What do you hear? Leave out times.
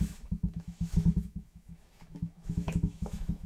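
Hands handling an aluminium card briefcase on a tabletop: irregular knocks, thumps and rubbing.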